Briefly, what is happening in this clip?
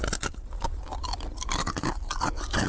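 Hard ice cubes being bitten and chewed close to a lapel microphone, a dense run of irregular sharp crunches over a low steady rumble.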